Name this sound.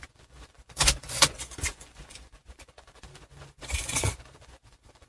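audio DAC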